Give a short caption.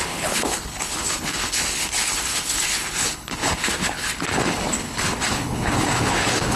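A fabric bag being handled and packed: the cloth rustles and the straps and buckles knock in short irregular bursts.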